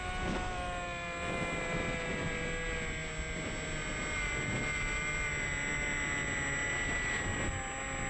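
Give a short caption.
Electric motor and propeller of a small foam RC combat plane, heard from a camera on the airframe: a steady whine whose pitch slowly sags.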